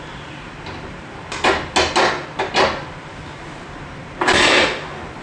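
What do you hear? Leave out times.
A metal kadhai being handled on a gas stove: a scattering of light metal clinks and knocks.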